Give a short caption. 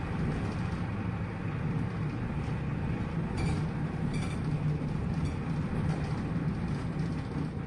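PAZ-320402-05 city bus heard from inside while under way: its diesel engine runs steadily with a low hum. Sharp rattles and knocks from the body come a few times.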